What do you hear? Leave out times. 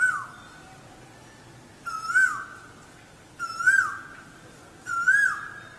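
Male Asian koel singing.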